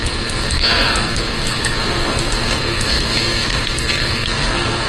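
Scattered computer mouse clicks and key taps, with one sharper click about a second in and a run of quicker clicks past the middle, over a steady low hiss.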